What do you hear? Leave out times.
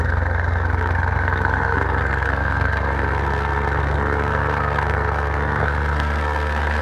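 Paramotor engine and propeller running steadily in flight, heard close up from the pilot's position.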